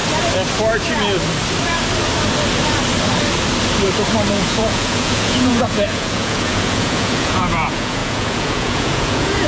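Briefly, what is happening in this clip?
A small waterfall pouring into a rock pool, with the water churning in the pool. It is heard up close at water level as a loud, steady rush.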